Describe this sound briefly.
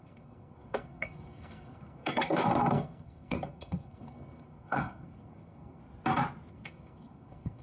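Metal tin can and a worn manual butterfly can opener being handled, with sharp clicks and knocks.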